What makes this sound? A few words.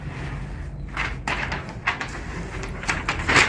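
tape liner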